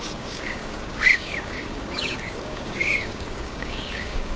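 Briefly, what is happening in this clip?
Alpine choughs calling: many short, high chirping calls over a steady background hiss.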